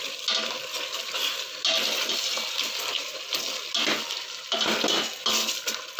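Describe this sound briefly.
Chicken and pork pieces in tomato sauce being stirred in a stainless steel pot with a spatula, the spatula scraping and knocking against the pot at irregular moments over a steady sizzle from the pot.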